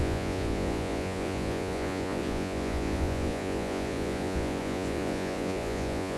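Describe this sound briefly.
Shallow river running over gravel: a steady rushing of water.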